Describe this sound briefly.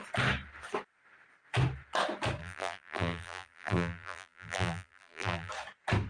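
Playing cards being laid down one at a time onto a cloth mat on a wooden table as a deck is sorted into suits.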